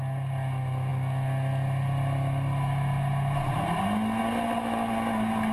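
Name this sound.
race car engine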